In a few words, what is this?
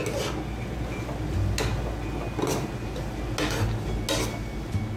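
spoon stirring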